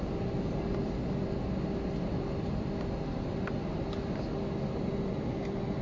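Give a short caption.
Cabin noise inside an Airbus A321 taxiing: a steady drone from the jet engines at low taxi power, with a low rumble and one held mid-pitched tone.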